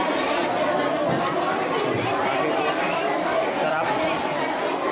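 Indistinct chatter of many people talking at once in a room, with no single voice clear.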